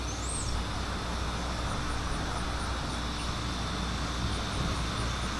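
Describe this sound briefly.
Outdoor ambience: wind rumbling on the microphone.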